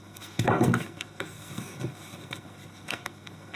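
Small plastic bottle combination lock being handled: one louder clunk about half a second in, then a few sharp, scattered clicks as its number wheels are turned to set a new code.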